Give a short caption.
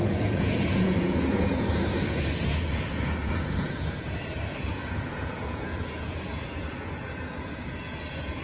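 CSX freight train's cars rolling past: a steady rumble of steel wheels on rail.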